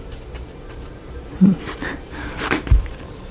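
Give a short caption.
Small clicks and taps of tiny miniature-kit pieces being handled on a work table.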